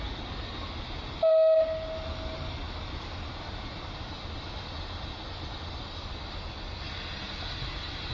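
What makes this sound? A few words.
train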